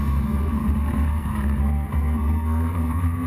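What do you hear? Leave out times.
Blade 350 QX quadcopter's motors and propellers buzzing steadily in flight, heard close up.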